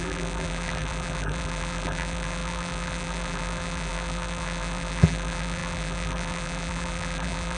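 Steady electrical mains hum from the sound system, with one faint click about two-thirds of the way through.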